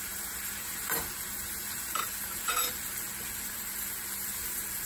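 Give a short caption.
Diced carrot, red onion and garlic sizzling steadily in oil in a stainless steel sauté pan.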